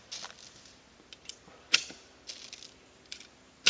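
9mm cartridges being pressed one at a time into an MP5 magazine: a sharp metallic click about every two seconds as each round snaps in under the feed lips, with lighter ticks of brass and handling between.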